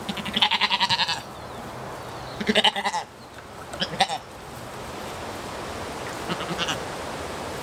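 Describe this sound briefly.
Goats bleating several times.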